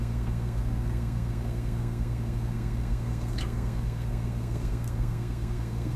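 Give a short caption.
Steady low hum in a small room.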